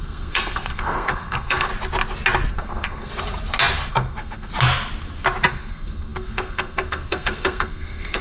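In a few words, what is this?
metal parts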